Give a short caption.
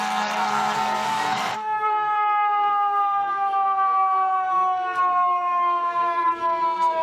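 FDNY ladder truck's mechanical siren winding slowly down in pitch.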